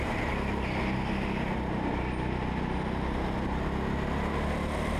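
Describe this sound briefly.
Rental go-kart engine running at race pace, heard from on board, its pitch rising and falling slowly as the throttle is opened and eased through the laps.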